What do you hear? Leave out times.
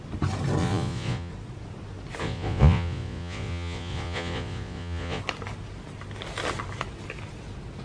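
Hands handling paper and cardboard packaging on a table: soft rustling with scattered sharp taps and knocks as items are set down and moved.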